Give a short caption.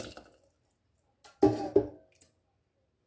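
A mug scooping hot tomato purée from a stainless steel pot and pouring it through a funnel into glass jars. Scrapes and knocks of the mug on the pot, pouring and glass clinks come in separate bursts with quiet gaps between them.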